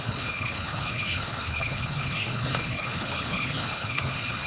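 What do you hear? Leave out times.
A steady, pulsing chorus of frogs, with occasional soft clicks and splashes as hands work in shallow muddy water.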